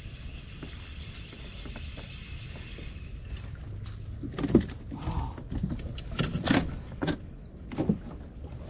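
Handling sounds on a kayak: a series of knocks and clicks from fishing gear being moved about, starting about four seconds in, over a steady low rumble of wind on the microphone and water against the hull. A faint steady high whine sounds for the first three seconds.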